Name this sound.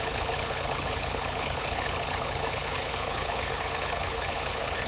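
truck engine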